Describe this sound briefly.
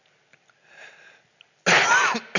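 A man clearing his throat with two quick coughs, the first louder, with soft breaths before and after.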